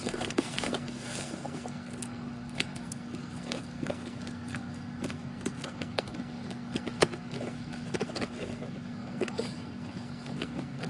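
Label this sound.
packing wrap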